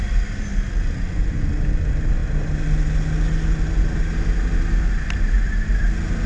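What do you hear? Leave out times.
BMW E36 328is straight-six heard from inside the cabin, accelerating hard through the gears.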